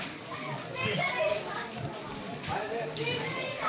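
Children's and people's voices chattering and calling out in short snatches of untranscribed talk.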